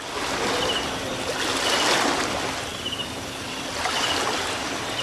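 Steady rush of water fading in from silence and swelling gently, with a faint high chirp repeating about once a second.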